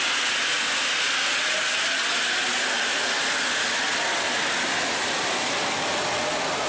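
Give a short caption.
Rubber-tyred Marseille Metro train pulling out of an underground station.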